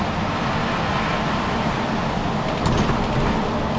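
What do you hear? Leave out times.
Inside a moving city bus.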